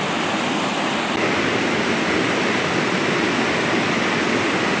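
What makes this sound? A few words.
stream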